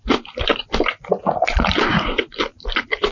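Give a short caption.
Crunching and chewing of deep-fried bread sandwiches with a crisp fried crust, a dense run of small crunches.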